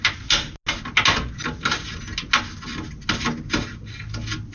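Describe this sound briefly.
Metal oil cooler hard line being worked by hand against its fitting on a radiator, as it is angled to line up for threading in: a long run of irregular light clicks, taps and scrapes.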